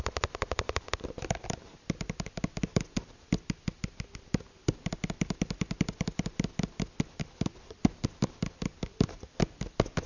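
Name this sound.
tapping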